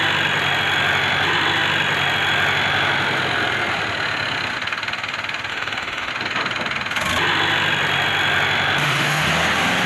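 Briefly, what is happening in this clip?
Diesel engines of a mud-stuck dump truck and a Landini Atlantis DT85 four-wheel-drive tractor running under load as the tractor tows the truck out.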